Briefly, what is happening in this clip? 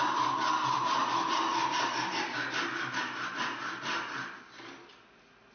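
BT&C Hardware Store Saw, a short handsaw, cutting through a board with a steady run of back-and-forth strokes.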